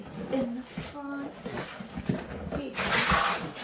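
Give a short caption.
Cardboard box and paper packaging being handled and opened: rustling, scraping and knocking.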